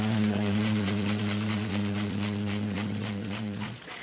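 A man's voice holding the long final note of an icaro, steady in pitch, over a rattle shaken in a steady rhythm. Both fade gradually and stop just before the end.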